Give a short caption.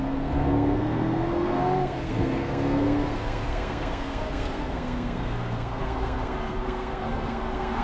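Chevrolet C7 Corvette Grand Sport's 6.2-litre V8 heard from inside the cabin at track pace, its note rising as it pulls up through the revs and falling back as it lifts for corners, again and again over steady road and wind noise.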